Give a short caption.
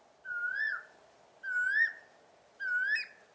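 Male Asian koel giving its escalating 'ko-el' call.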